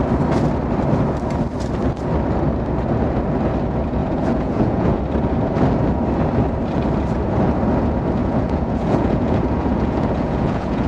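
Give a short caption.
Cabin noise of a JAL Airbus A350-1000 on the ground before takeoff, heard from a window seat: the Rolls-Royce Trent XWB-97 engines and the rolling of the airframe make a steady rumble with a faint steady hum.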